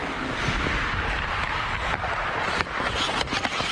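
Ice hockey skates carving and scraping across the ice in a steady hiss, heard from the skater's own helmet. From about three seconds in come several sharp clacks of hockey sticks hitting the puck and each other.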